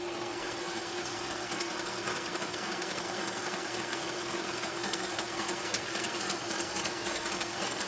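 Delta vertical bandsaw running with a steady hum, its blade cutting through a small piece of stock fed by hand, with a fine ticking from the cut.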